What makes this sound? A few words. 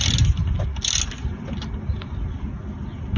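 ratchet wrench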